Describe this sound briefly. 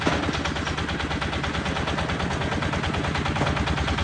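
Small single-cylinder diesel engine of a tracked crawler dumper running under way, with a rapid, even chugging that stays steady throughout.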